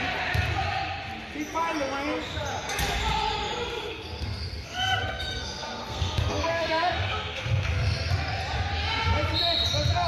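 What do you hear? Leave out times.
Basketball bouncing on a hardwood gym floor, with voices echoing in a large gymnasium.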